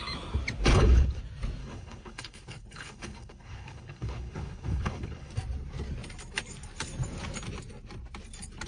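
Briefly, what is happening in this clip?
A car's high warning chime beeps several times.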